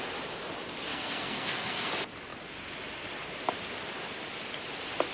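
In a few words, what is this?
wind noise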